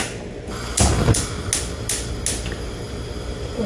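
Gas stove burner's spark igniter clicking in a steady run, about three clicks a second, as the burner is lit under the pan; the clicking stops about two and a half seconds in.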